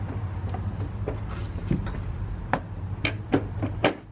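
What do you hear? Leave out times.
Hands pressing and shifting a rear spoiler on a car's trunk lid.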